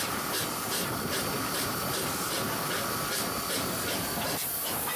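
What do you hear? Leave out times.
Steam locomotive heard from inside its cab.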